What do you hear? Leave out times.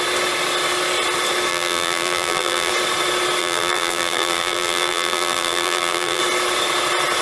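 Electric mixer running at a steady speed, its wire whisk beating chocolate batter in a stainless steel bowl: an even motor whine with several held tones.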